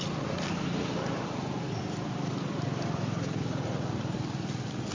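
Steady low rumble, with a few brief crackles of dry leaves underfoot near the start and again near the end.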